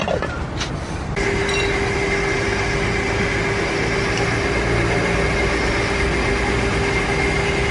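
A couple of knocks, then an electric mixer grinder starts about a second in and runs steadily with a constant hum and whine. It is wet-grinding coconut, shallots, garlic and chilli powder with a little water into a fine curry paste.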